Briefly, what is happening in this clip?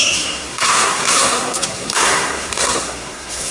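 Pickleball rally.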